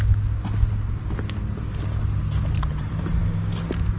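Footsteps on asphalt as someone walks around a parked car, with a steady low hum underneath.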